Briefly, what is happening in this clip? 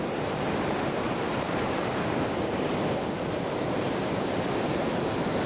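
Sea surf breaking on a sandy beach: a steady rushing wash of waves.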